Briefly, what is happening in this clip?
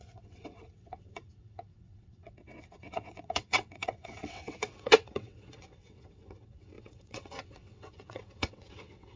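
Adhesive tape being peeled off a small roll and torn, and a thin cardboard box being handled and pressed, in scattered clicks, crackles and rustles that come in bunches.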